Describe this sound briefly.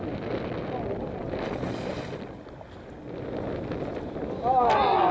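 Indistinct voices of people talking on a boat's deck over wind and sea noise.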